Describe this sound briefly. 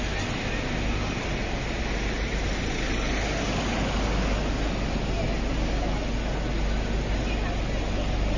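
Busy city street ambience: steady road traffic noise with passers-by talking.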